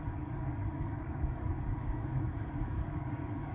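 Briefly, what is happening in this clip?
Steady low background rumble inside a car cabin, with a faint steady high hum and no distinct events.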